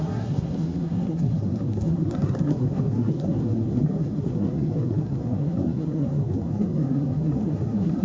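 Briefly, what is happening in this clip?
Cabin noise of an Airbus A320-232 taxiing, heard from inside at a window seat over the wing: a steady low rumble from its two IAE V2500 turbofans at low thrust, with a faint whine.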